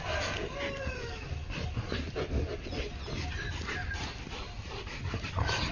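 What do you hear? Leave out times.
An adult German Shepherd and a German Shepherd puppy play-fighting: panting and short whines, with scuffling and knocks as they tussle.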